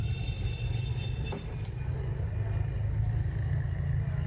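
Gasoline chainsaw running steadily at high revs.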